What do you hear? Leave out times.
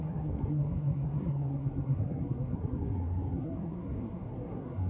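Polaris two-stroke snowmobile engine running under way along the trail.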